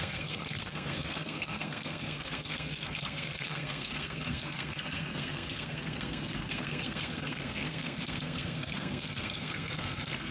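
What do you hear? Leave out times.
Steady running water trickling, with a low steady hum beneath it.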